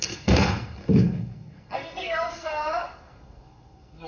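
Two heavy thuds, about half a second and a second in, then a drawn-out, wavering vocal cry lasting about a second.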